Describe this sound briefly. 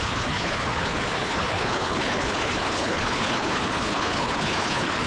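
Steady rushing of a nearby mountain creek or waterfall, an even hiss that holds the same level throughout.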